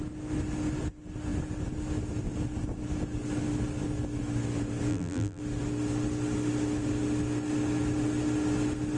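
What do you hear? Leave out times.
Motorboat engine running steadily at towing speed, pulling a kneeboarder.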